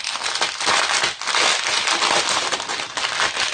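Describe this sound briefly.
A small clear plastic bag of diamond-painting rhinestones crinkling and rustling as it is handled and opened, with a run of irregular crackles.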